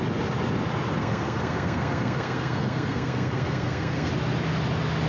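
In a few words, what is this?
freight train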